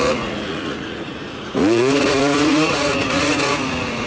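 Motocross bike engine on track: it runs lower and falls off throttle, then a little under two seconds in it is opened up sharply and revs high, holding as the bike pulls.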